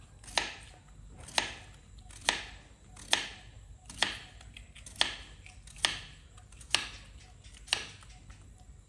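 Kitchen knife slicing through a raw potato onto a wooden cutting board, a quiet cut about once a second, nine in all.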